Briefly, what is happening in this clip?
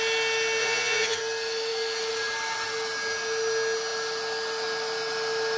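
DeWalt plunge router running at full speed, its bit cutting a groove in a wooden panel: a loud, steady high whine that wavers slightly as the bit is pushed through the wood.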